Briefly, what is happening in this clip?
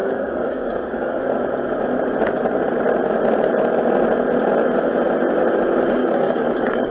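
Renault 5 GT Turbo rally car's turbocharged 1.4-litre four-cylinder engine heard from inside the cabin, pulling hard and easing off in turn as the car is driven flat out along a stage.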